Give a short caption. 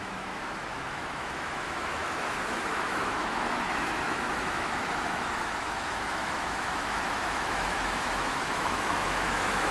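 Road traffic on a city street.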